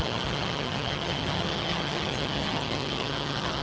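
Steady, even rushing background noise of a large airport waiting hall, with no distinct events.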